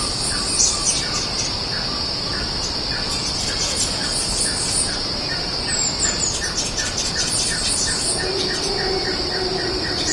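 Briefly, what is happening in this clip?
Insect and bird ambience.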